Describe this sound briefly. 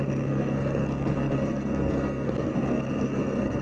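Motorcycle engine running steadily at highway speed, heard from a camera mounted on the bike, with wind and road noise.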